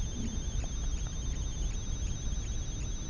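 Room tone: a steady hiss and low hum with a faint, thin high-pitched whine, and no distinct event.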